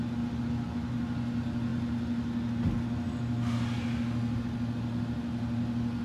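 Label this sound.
truck engine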